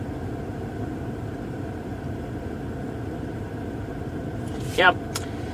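Steady low hum inside a parked car's cabin, its engine idling.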